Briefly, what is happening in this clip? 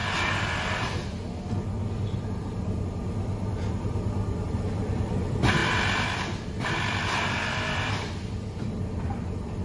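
Multi-spindle boring machine with air-driven clamps running with a steady hum, with two loud hissing bursts as it cycles through a drilling stroke on a cabinet panel.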